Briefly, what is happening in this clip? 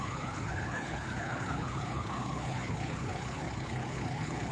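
Two fire-engine sirens sounding together.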